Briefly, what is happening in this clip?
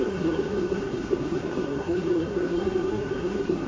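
Steady low hum and hiss of the space station cabin's ventilation fans and equipment, with a few faint steady tones above it.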